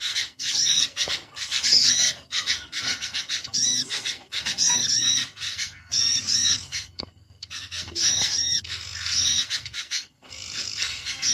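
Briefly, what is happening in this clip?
Bird-lure recording of small garden birds calling together: quick series of short, high chattering notes with brief pauses, mixing olive-backed sunbird, prinia and agitated sooty-headed bulbul calls, played to draw small birds in.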